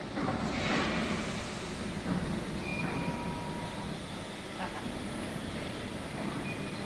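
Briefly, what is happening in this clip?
Steady machinery noise in a large, echoing factory hall, with short whining tones that come and go and a few louder knocks.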